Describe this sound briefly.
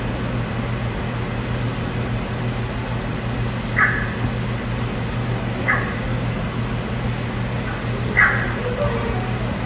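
Steady low machine hum in an aquarium viewing hall, broken by six short high-pitched sounds spaced irregularly through it.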